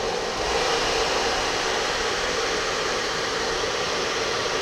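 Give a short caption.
A steady rush of strong blown air, with a long grey T-shirt flapping in the airflow.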